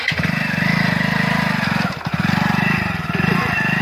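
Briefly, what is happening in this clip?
Hero Splendor motorcycle's single-cylinder engine running and revving under load as the bike is worked through mud.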